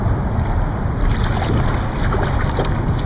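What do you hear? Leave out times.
Wind blowing over the microphone and choppy water around a small boat.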